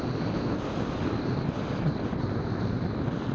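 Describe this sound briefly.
Steady rush of airflow on the onboard keychain camera's microphone of an EasyStar 2 RC plane in flight, mixed with the drone of its electric motor and propeller.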